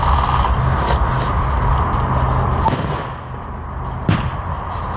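Two sharp cracks of airsoft gunfire about a second and a half apart, over a steady mechanical hum whose low rumble drops away just as the first crack sounds.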